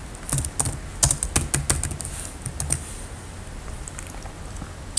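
Typing on a computer keyboard: a quick run of key clicks that thins out after about three seconds.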